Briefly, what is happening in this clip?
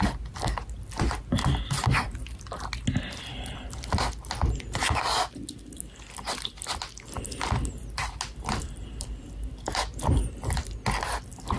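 Metal spoon stirring and mashing rice into leftover spicy noodle sauce in an instant noodle cup, with quick scrapes and clicks against the cup.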